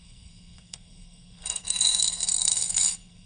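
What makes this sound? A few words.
candy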